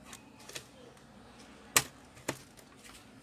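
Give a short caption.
Scattered light clicks and taps.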